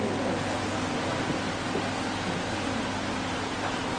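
Steady outdoor background noise: an even hiss with a low hum beneath it.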